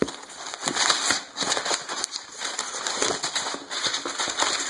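A cardboard shipping box and its contents being handled and rummaged through: a steady run of irregular rustling, crinkling and crackling, with small clicks.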